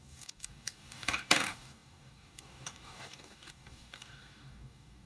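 Scissors cutting through masking tape: a few small clicks, then one short loud cut just under one and a half seconds in, followed by scattered light clicks and taps.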